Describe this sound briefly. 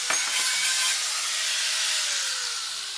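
Handheld electric angle grinder with a cutting disc slicing through a steel chair frame: a loud, steady, high-pitched grinding hiss.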